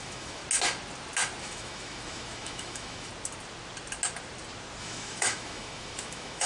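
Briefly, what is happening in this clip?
About a dozen sharp, separate clicks at irregular intervals over a faint hiss.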